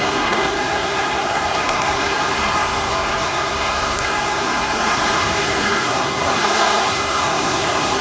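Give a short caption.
Quadcopter drone flying overhead.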